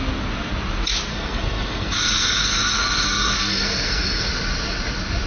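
A sharp click about half a second in, then a loud hiss of compressed air venting from a Class 318 electric multiple unit standing at the platform. The hiss starts about one and a half seconds in and fades away over the next two seconds or so.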